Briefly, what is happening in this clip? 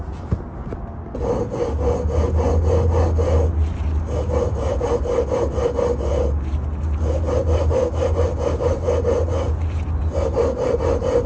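Flywheel being twisted back and forth by hand on the crankshaft taper of a Tillotson 236cc engine, lapping the two tapers to seat them.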